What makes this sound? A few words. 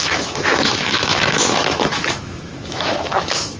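plastic glove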